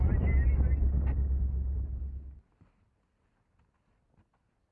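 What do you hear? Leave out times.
A 1977 Jeep Cherokee driving on a dirt trail, heard from a camera mounted on its outside: a steady low rumble of engine and road noise with wind on the microphone.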